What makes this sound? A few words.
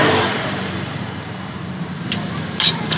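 metal parts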